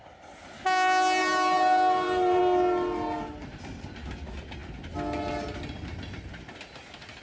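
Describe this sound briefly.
Canadian Pacific diesel locomotive's air horn sounding a chord.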